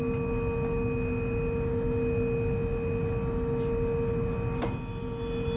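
Steady hum of a ferry's engines and machinery: a low rumble carrying a few constant tones, with one sharp click about four and a half seconds in.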